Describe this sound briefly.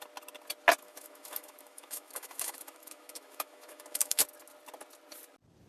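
Hands handling the TV's wiring harnesses and board connectors while swapping the mainboard: scattered clicks, rattles and rubbing of cables and plastic plugs.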